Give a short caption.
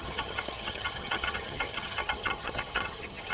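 Spinning reel cranked to wind in a feeder rig, its mechanism ticking quickly and unevenly as the handle turns.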